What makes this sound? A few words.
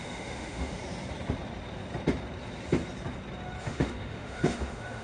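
train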